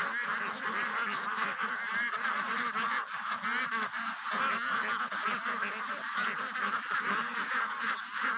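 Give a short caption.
A large flock of white Pekin ducks quacking all together in a dense, continuous din of overlapping calls.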